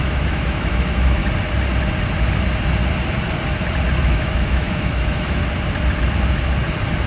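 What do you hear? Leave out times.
Steady rush and low buffeting of wind on the camera microphone of a paraglider in flight.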